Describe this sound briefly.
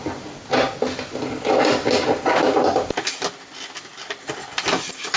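Hands working on a plastic electrical enclosure and its cables.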